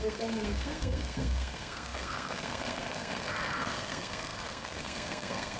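Duck meat sizzling and crackling steadily in a hot pan in its own fat.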